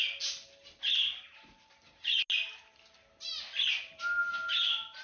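Cockatiels giving loud, sharp chirping calls, six of them about a second apart, over a fainter whistled tune of long held notes.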